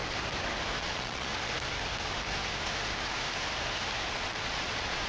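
Steady rain falling, an even hiss with a few faint sharper drop ticks.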